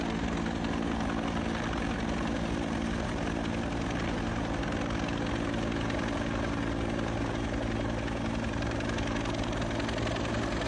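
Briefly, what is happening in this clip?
Two-bladed helicopter hovering low overhead, its rotor and turbine engine running with a loud, steady drone.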